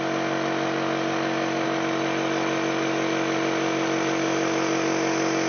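A machine or motor running with a steady, unchanging hum.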